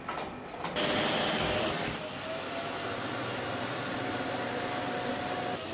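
Shop vac sucking air: a loud rush of air starts about a second in, then after a sharp click as the hose nozzle seats on the vacuum-press bag's valve it settles into a steadier hum with a faint whine creeping up in pitch while it draws the air out of the veneer bag.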